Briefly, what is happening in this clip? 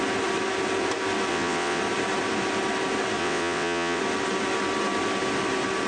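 Logosol H410 planer-thicknesser running steadily together with its chip extractor while squared timber is thicknessed.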